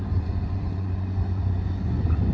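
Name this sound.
bulldozer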